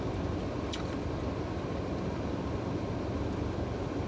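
Steady low rumble of a car's cabin background noise, with one faint click about a second in.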